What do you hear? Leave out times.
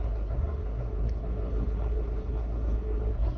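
Volvo B9TL Wright Gemini double-decker bus on the move, heard from the upper deck: steady low rumble of its six-cylinder diesel engine and road noise, with a faint tick or two.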